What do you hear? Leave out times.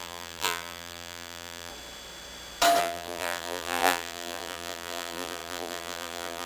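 Hot water from a metal stovetop kettle poured into a plastic measuring cup.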